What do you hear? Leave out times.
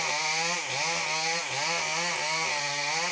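Stihl 070 two-stroke chainsaw idling.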